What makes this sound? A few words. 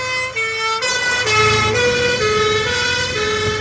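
fire engine siren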